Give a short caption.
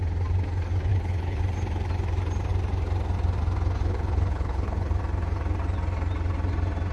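Tractor diesel engine running steadily with a deep hum.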